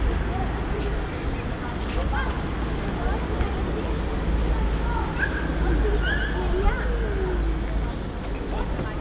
Volos, Greece - Children playing in the park
Children playing football in the park, while a little girl chases the ball screaming